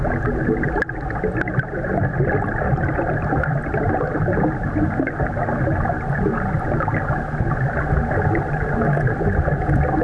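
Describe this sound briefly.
Steady, muffled underwater noise picked up by a submerged camera in a flooded cave.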